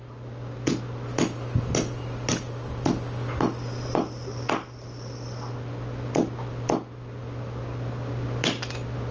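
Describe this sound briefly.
Claw hammer beating the metal coil heating element and casing of a broken hairdryer on concrete.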